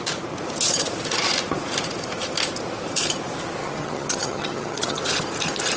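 Light, scattered clicks and ticks of semi-sweet chocolate chips being gathered by hand off a wooden countertop and dropped into a bowl, with a spatula starting to stir the bowl near the end.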